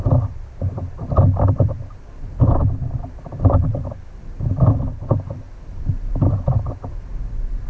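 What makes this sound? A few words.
water splashing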